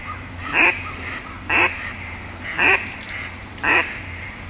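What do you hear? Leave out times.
Duck quacking.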